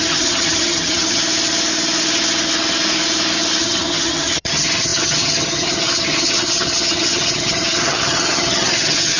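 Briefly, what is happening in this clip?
Scattered light clicks and knocks of tools and metal parts being handled over a low hum.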